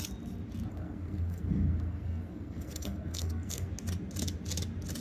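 Kitchen knife cutting and scraping the seedy core out of a raw guava half: an irregular run of short, crisp scrapes and clicks, most of them in the second half.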